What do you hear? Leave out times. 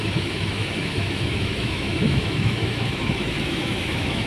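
Car driving, heard from inside the cabin: a steady low rumble of engine and road noise.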